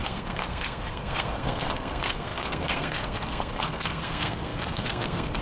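Footsteps and rustling in grass and dry leaves, an irregular run of soft crackles and light steps several times a second.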